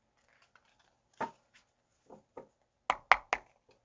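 Tarot deck being shuffled by hand: scattered light clicks of cards, then three sharp taps close together near the end.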